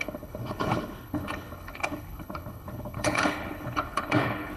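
Light metallic clicks and ticks of a wrench on the nuts and bolts fastening a cyclone separator to a metal drum lid as they are snugged down, with a couple of louder clinks about three seconds in and again a second later.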